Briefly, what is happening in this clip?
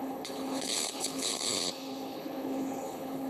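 Metal-shop fabrication noise.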